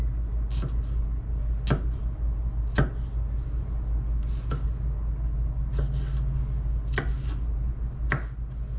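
Kitchen knife chopping tomato on a wooden cutting board: seven separate strokes, about one a second, each a sharp tap of the blade against the wood. A steady low hum lies underneath.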